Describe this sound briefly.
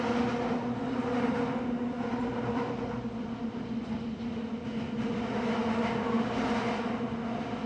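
Seoul Line 7 subway train running at speed, heard from inside the car: a steady motor hum under a rushing wheel-and-rail roar.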